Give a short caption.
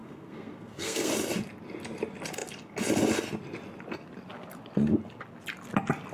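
Close-miked eating of Chapagetti black-bean noodles and sticky sweet-spicy fried chicken: steady wet chewing and mouth clicks.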